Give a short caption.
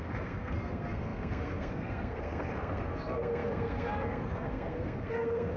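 Freight train hopper wagons rolling past: a steady rumble of steel wheels on the rails.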